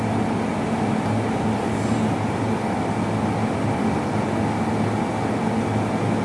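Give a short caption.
A steady mechanical drone, like a running engine or motor, with a constant low hum and a thin high whine.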